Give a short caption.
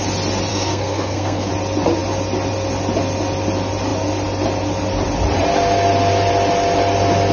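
Steady drone of plastic-processing machinery with a strong low hum.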